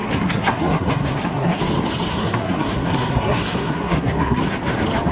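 Narrow-gauge railroad cars rolling along the track, heard from an open-air car: a steady rumble of wheels on rail with rapid clicking and rattling.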